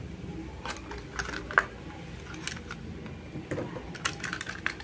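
Stiff plastic blister of a carded die-cast toy car being cut open with a utility knife and pulled off the card: irregular sharp clicks and crackles, with a sharp snap at the start and a quicker run of crackling near the end.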